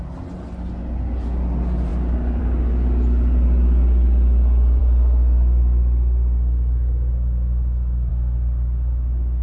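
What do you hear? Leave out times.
Road traffic in congested city streets, with a heavy vehicle's engine running close by.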